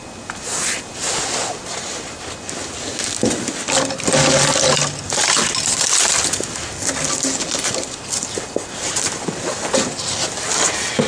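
Dry pine twigs rustling and crackling as they are pushed by hand onto a small kindling fire, with a few sharp snaps. Loudest about four and a half to six and a half seconds in.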